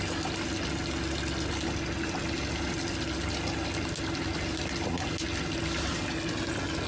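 Steady hum with trickling water behind it. Two sharp clicks, about four and five and a half seconds in, come as a rubber band is wound and snapped around a blue swimmer crab's claw.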